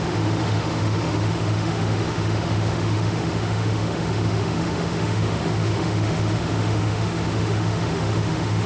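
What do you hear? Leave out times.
Cat 312C excavator's diesel engine running steadily under load as the machine tracks up onto a flatbed truck trailer.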